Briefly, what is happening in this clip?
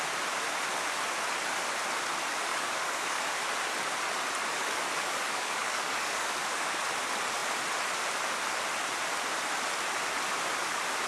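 Fast-flowing Chehalis River floodwater rushing steadily, an even, unbroken rush of moving water.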